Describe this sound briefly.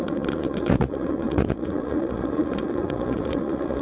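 Road bike riding noise.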